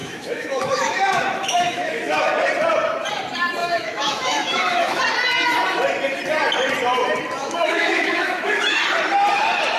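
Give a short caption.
A basketball bouncing on a gym floor during play, mixed with the voices of spectators and children echoing in a large gym.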